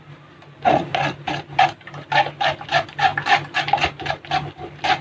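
Spoon scraping and stirring watermelon pulp against a stainless steel mesh strainer to push the juice through, in quick rhythmic strokes of about four a second, starting about a second in.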